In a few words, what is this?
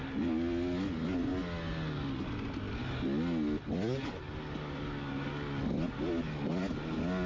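dirt bike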